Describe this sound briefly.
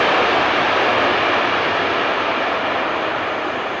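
Jet engine noise from a Boeing 777-300 airliner on its landing rollout: a steady rushing roar that fades gradually as the aircraft rolls away down the runway.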